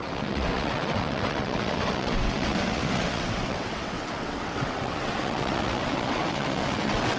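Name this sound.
surf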